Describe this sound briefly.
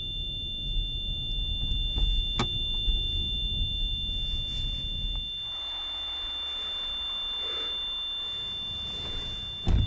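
A steady high-pitched ringing tone over a low car rumble.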